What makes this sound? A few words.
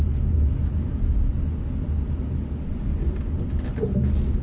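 zip tie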